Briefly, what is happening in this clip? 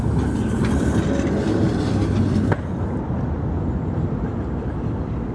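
Tatra T3 trams running on street track: a steady rumble of wheels on rail that swells as a car passes close by, with a few clicks.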